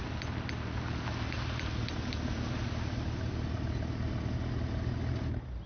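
Steady low rumble of a car engine, with a few sharp high clicks in the first couple of seconds. The sound drops away abruptly near the end.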